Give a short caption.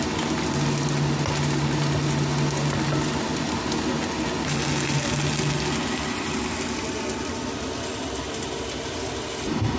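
Food frying in hot oil in a pan, a steady sizzle.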